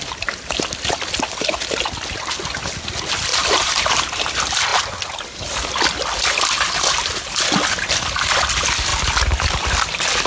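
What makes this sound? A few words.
dog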